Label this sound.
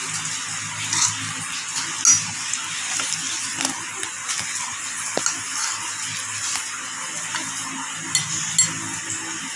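tongs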